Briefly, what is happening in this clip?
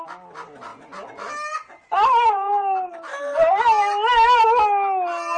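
Husky howling and 'talking' in two long wavering calls.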